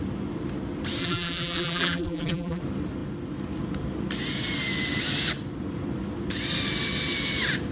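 Porter-Cable 20V cordless drill driving screws through a lazy Susan bearing plate into a wooden base, in three short runs of about a second each, its motor whining steadily during each.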